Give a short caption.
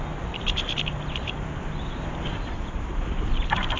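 Goldfinches and house sparrows calling at garden seed feeders.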